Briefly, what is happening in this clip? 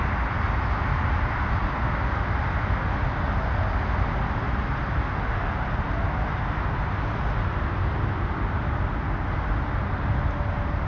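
Widebody twin-jet airliner taxiing past with its engines at idle: a steady low rumble with a hiss over it.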